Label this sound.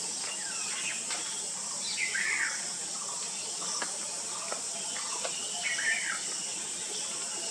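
parakeet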